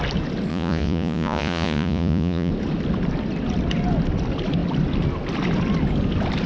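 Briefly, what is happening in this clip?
Steady wind noise on the microphone over small waves lapping at a rocky lagoon shore.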